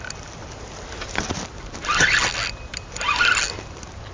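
Fishing reel drag buzzing in two short bursts, about two and three seconds in, as a hooked carp pulls line off the reel.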